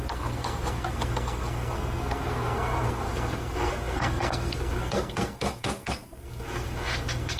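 Light metal-on-metal taps from a pin punch being tapped to drive a roll pin out of a spinning reel's handle shaft: a quick run of sharp taps about two-thirds of the way in and a few more near the end, over a low steady hum.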